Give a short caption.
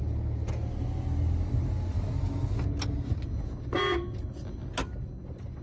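Car engine and road rumble heard from inside the cabin as the car drives off.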